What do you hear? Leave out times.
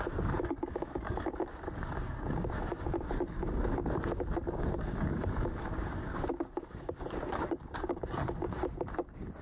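Wind buffeting the microphone of a mountain bike's point-of-view camera, over knobby tyres rolling on a dry, stony dirt trail, with frequent clicks and rattles from the bike over the rough ground.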